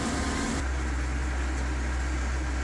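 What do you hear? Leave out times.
Allis-Chalmers 190XT Series III tractor's turbocharged six-cylinder diesel engine running steadily, heard from inside the cab as a loud, even low drone.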